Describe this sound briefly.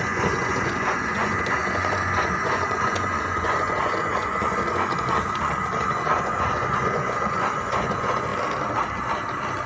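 Model tank locomotive running along the track under its own power: a steady whirr from its motor and gears, with a fast patter of small clicks from the wheels over the rail joints and pointwork.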